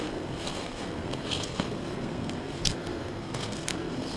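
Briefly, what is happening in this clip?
Hook knife scooping out the bowl of a green alder spoon: a run of short, irregular scraping cuts into the wet wood.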